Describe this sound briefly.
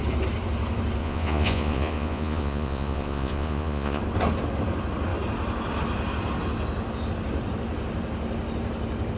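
An engine or machine running steadily, with a low rumble and a steady hum, and a few sharp clicks.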